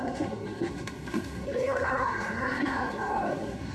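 A child's drawn-out vocal cries: one trails off at the start, then a longer one is held on a steady pitch for about two seconds and slides down at the end.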